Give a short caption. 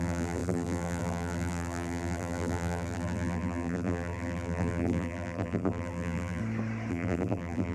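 Boat motor running at a steady cruising speed, an even low hum, with wind noise on the microphone.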